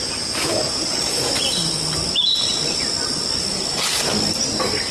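A steady, high-pitched drone of insects in the vegetation. Short bird chirps come at the start and about two and a half seconds in, and a brief rustle comes about four seconds in.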